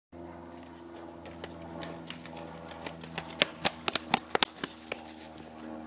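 Footsteps running on pavement, with a quick run of sharp slapping steps a little past the middle, over a steady low hum.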